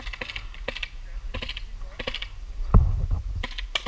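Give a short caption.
Paintball markers firing: sharp pops, often several in quick succession, at irregular intervals.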